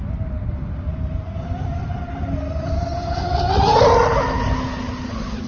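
High-speed RC boat's twin Rocket 3670 1850kV brushless motors whining as the boat makes a close flyby. The whine climbs in pitch and grows louder as it approaches, peaks about four seconds in, then drops away as it passes. Wind rumbles on the microphone throughout.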